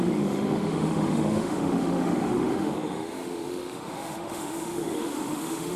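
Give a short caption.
Several small underbone-engined grasstrack race motorcycles running hard together, their engines revving up and dropping back over and over as the riders accelerate and ease off through the corners and climbs.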